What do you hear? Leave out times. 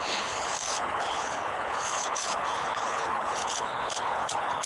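Knife blade shaving thin curls off a wooden stick to make a feather stick: a string of short, irregular scrapes, about a dozen.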